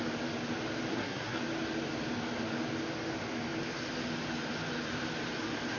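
Saurer Zinser Impact 72 XL ring spinning frame running at full production: a loud, steady mill drone of its spindles, with a constant low hum.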